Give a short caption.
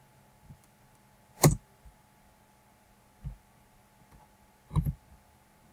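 A handful of scattered computer mouse clicks and soft thumps over a faint steady electrical hum.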